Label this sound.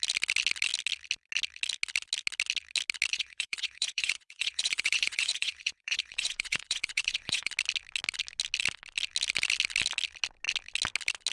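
rattle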